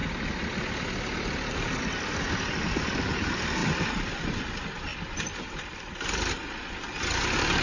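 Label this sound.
tractor engine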